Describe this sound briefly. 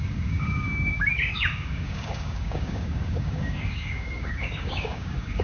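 Small birds whistling and chirping faintly, in short notes and twittering bursts, over a steady low rumble of outdoor background noise.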